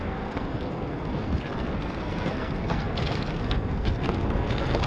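Water sloshing around a small boat, with wind buffeting the microphone as a steady low rumble. A scatter of light clicks and taps comes in the second half.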